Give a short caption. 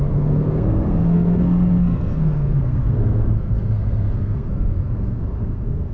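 Suzuki Ignis 1.2-litre inline four-cylinder petrol engine and road rumble heard from inside the cabin while driving.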